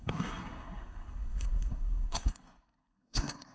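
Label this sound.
shotgun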